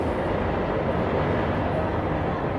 Ln., Yingshi Rd., Banqiao Dist. - Coffee shop
In the Coffee shop, Sound of an ambulance, Sound from the construction site
Zoom H2n MS+ XY
New Taipei City, Taiwan, 21 August 2015